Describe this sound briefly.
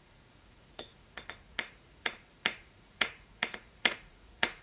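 A pen working on paper: a little faint scratching.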